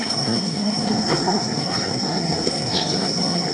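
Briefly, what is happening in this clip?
Insects keep up a steady, high-pitched drone, with brief falling chirps here and there over a low, even background hiss.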